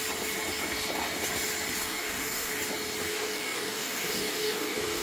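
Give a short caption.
Small shop vac running steadily, its hose sucking dirt and debris from around a car's fuel pump access opening. It gives a constant motor whine over the rush of air.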